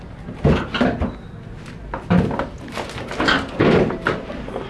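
Kite-string reels (manjha charkhis) knocking and rattling against each other and the metal shelf racks as they are pulled out by hand: about half a dozen sharp knocks, the loudest near four seconds in.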